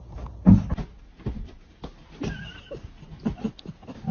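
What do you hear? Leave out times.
Pets playing: short animal vocal sounds over scuffling and soft thumps.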